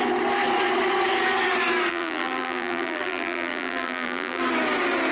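IndyCars' turbocharged V6 engines at racing speed as a group of cars goes by, several engine notes overlapping and each falling in pitch as the cars pass.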